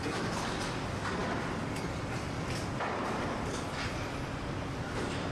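Metal factory ambience: a steady low machinery rumble with metal clanks and scraping bangs on top, about four of them, the loudest about two and a half seconds in and ringing on briefly.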